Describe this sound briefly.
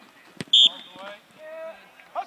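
Football extra-point kick.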